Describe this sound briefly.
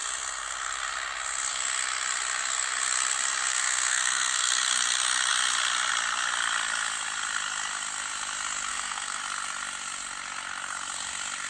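New Holland 3630 4x4 tractor's diesel engine working under load as it pulls a 22-disc harrow through the soil, with the harrow's discs and frame rattling.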